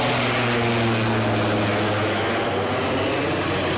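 Super Puma military helicopter flying overhead: loud rotor and turbine noise, its pitch sliding slightly lower as it passes.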